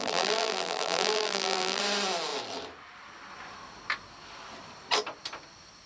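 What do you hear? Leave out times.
Corded electric drill running a step bit through the sheet steel of a 1953 Ford F100's door to make the hole for a door popper, its motor whine wavering in pitch as the bit bites.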